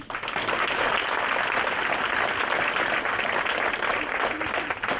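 Audience applauding: many hands clapping in a dense, even patter that swells in just after the start and fades out near the end.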